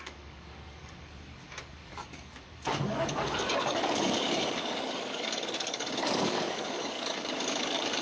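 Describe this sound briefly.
Volvo TD122F 12-litre straight-six turbodiesel being cranked by its starter.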